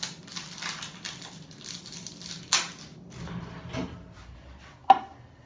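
Crinkly plastic packaging rustling and crackling as it is worked at and pulled open by hand, with a sharp click about two and a half seconds in. A single hard knock with a brief ring comes near the end.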